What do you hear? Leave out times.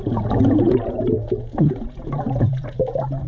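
Muffled water sounds heard through a diving camera's underwater housing.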